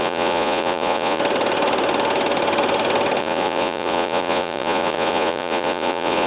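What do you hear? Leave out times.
Steady mechanical running noise with a constant hum, unchanging throughout.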